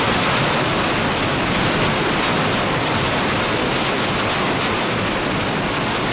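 Steady, even noise from an airport terminal shaking in a major earthquake: the building and its suspended ceiling panels rattling as the panels sway loose.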